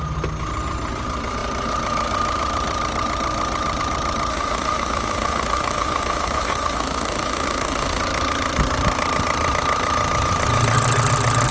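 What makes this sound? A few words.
diesel engine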